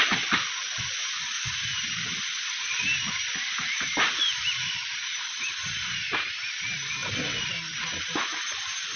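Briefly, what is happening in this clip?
Sharp knocks and taps of a tool on a wooden boat hull.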